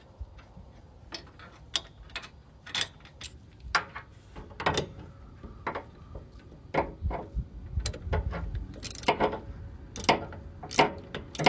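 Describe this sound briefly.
Socket ratchet clicking in short, irregular runs, with metal clinks, as the rear wheel hub bolts are threaded in and run down.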